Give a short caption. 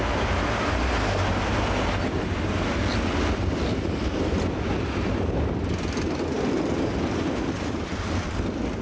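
Street traffic noise: vehicles driving, with a steady low rumble of engines and road noise.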